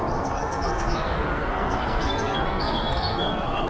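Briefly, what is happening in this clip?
Songbirds chirping over a quiet outdoor background.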